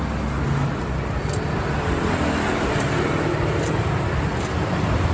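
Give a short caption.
Steady road traffic noise.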